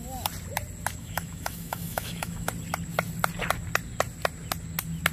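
A person clapping hands in a steady rhythm, about three to four sharp claps a second, quickening toward the end, to scare up egrets.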